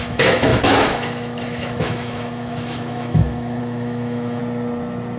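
A few short rustling, scraping noises about half a second to half a second in, then a steady low hum from the blower door fan setup idling near its lowest speed.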